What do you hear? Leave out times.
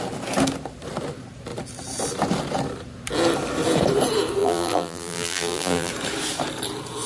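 RC rock crawler creeping slowly over wooden blocks.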